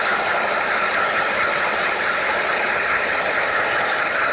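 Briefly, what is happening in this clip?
G scale model train running along its track, heard from on board: a steady whirring of motor, gears and wheels on the rails.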